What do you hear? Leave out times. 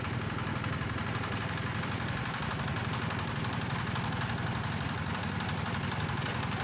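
Small petrol engine of a water pump running steadily.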